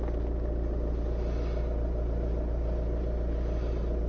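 Skoda Octavia's engine idling steadily, a constant low hum heard from inside the cabin.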